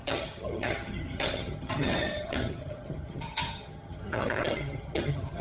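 A wooden pestle pounding mashed chickpeas in a large metal bowl, with sharp knocks of wood against the paste and metal about twice a second at an uneven pace.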